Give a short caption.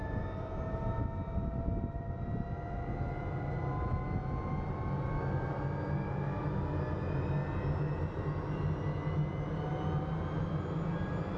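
The Viper 535 turbojet of a BAC Strikemaster starting and spooling up, heard from the cockpit: a whine that climbs slowly and steadily in pitch over a dense rumble.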